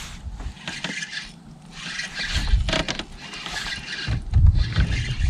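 Uneven low rumble on a boat-mounted camera's microphone, with brief swishes and scrapes from fishing rods and reels being cast and worked.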